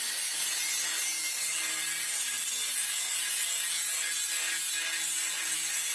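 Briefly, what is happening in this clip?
Angle grinder with an abrasive disc grinding rust off the steel blade of an old crosscut saw.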